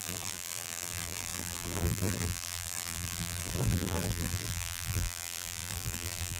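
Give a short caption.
Wind buffeting the microphone in gusts over a steady high hiss.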